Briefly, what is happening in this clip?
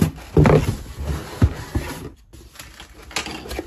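Cardboard box being opened and unpacked by hand: the lid scraping and thudding.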